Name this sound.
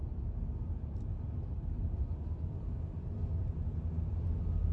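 car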